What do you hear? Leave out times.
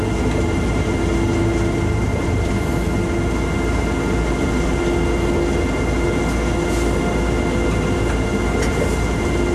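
Train running at low speed, heard from inside its driver's cab: a steady rumble with a whine that slowly rises in pitch as it gathers speed.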